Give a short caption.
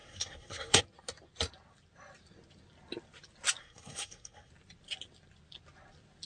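Close-miked eating sounds of salmon-head sinigang being eaten: scattered wet clicks, smacks and light taps from chewing and utensils.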